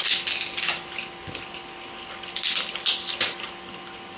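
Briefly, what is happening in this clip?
Boiled king crab leg shells cracking and crunching as they are broken open by hand: a run of sharp, irregular cracks and snaps.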